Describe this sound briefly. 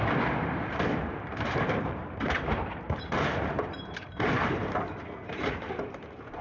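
Cars rolling over in rollover crash tests: repeated heavy thuds of the body slamming onto pavement, with crunching metal and breaking glass.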